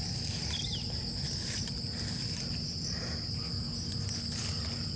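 Insects chirring in one steady, high-pitched, unbroken drone, over a low rumble.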